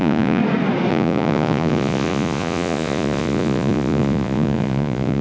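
Embraer KC-390's twin IAE V2500 turbofan engines passing low overhead: a loud, steady jet roar that eases slightly as the aircraft moves away.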